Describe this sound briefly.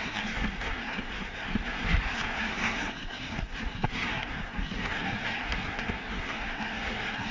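Wind rushing over a helmet-mounted GoPro's microphone while riding a road bike, with tyre and road noise underneath.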